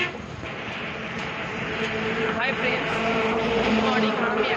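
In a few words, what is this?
vehicle horn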